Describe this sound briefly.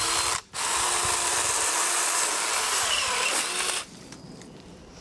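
Black & Decker Alligator battery lopper's small electric chainsaw running in repeated bursts as it cuts through dead branches. It stops briefly several times as the trigger is released between cuts, and the motor's pitch sags now and then as the chain bites into the wood.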